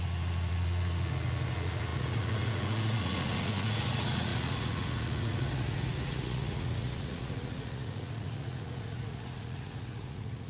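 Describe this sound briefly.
Arriva SA106 diesel railcar departing.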